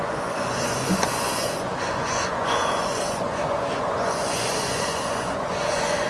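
A man breathing noisily through the nose in short irregular bursts, with snort-like exhalations, over a faint steady hum.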